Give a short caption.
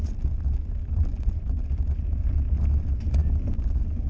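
Mountain bike riding a dirt singletrack, heard from a camera on the bike or rider: wind buffeting the microphone in a steady low rumble, with tyres running over dirt and loose stones and small clicks and rattles from the bike.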